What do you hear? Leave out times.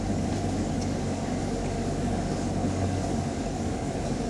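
Car driving at steady speed, heard from inside the cabin: a continuous low drone of engine and tyre noise.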